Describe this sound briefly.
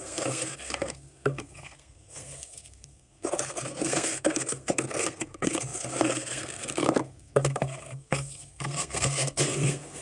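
A spoon scraping and crunching through thick built-up frost in a freezer in irregular strokes, with loose frost being scooped into a bowl.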